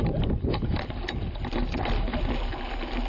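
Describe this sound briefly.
Mountain bike rolling downhill on a loose, stony dirt track: tyres crunching over gravel and the bike rattling.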